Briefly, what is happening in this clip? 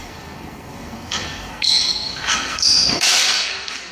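Bamboo shinai striking each other and a round buckler during sparring in a large hall.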